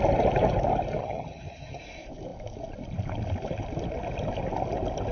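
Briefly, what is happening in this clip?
Scuba diver's regulator breathing heard underwater through a GoPro housing.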